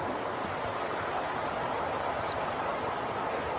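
Steady rushing of flowing river water, an even hiss with no distinct splashes or clicks.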